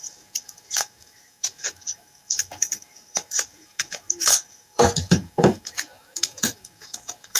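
A folding utility knife cutting into a taped Hobby Armor cardboard card sleeve as it is worked open: irregular clicks, scrapes and crinkles.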